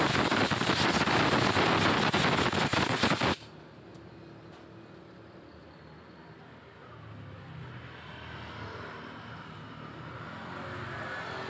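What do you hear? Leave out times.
Compressed-air blow gun blasting air through the plastic parts of a motorcycle fuel pump assembly to clean them out, in two loud hissing bursts.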